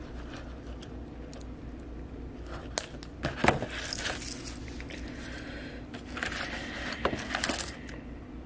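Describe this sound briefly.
Pliers and hard-plastic lures handled on a tabletop while the tag end of a mono leader is trimmed.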